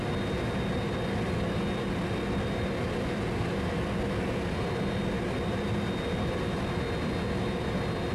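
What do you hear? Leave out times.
GE CF6 turbofan engine being started on an Airbus A300-600, heard from the cockpit.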